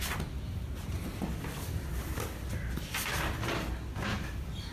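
A few short scrapes and taps in a quiet room, the busiest cluster about three seconds in, over a low steady hum.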